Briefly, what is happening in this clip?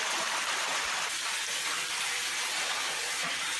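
Shallow stream running over stones.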